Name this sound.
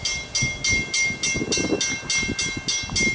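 crossing bell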